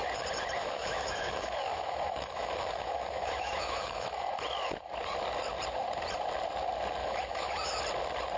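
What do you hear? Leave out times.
RC racing buggy driving laps on a dirt track, heard from a camera mounted on the car: a steady drivetrain and tyre racket that drops out abruptly a few times.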